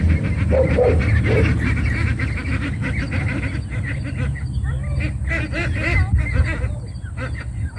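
A flock of white domestic ducks quacking, many short calls overlapping one another.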